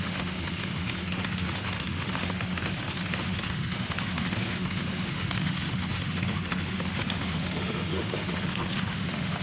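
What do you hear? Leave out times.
Light rain falling steadily: an even hiss of rain with many small ticks of single drops.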